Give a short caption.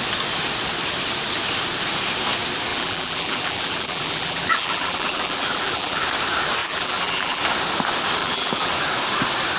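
Insects trilling in a steady, high-pitched chorus, with a few faint knocks and rustles.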